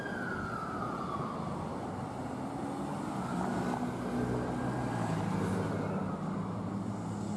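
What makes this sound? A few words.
siren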